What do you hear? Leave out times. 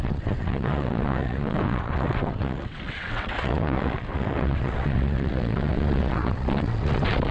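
Wind buffeting the on-board camera microphone of a mountain bike descending at speed, with the tyres rumbling and crunching over loose gravel and many small knocks and rattles from the bike.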